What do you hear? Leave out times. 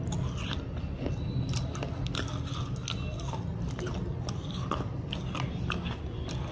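Close-miked chewing of dry baked-clay diya pieces coated in white chalk paste: many sharp, gritty crunches throughout, over a steady low hum.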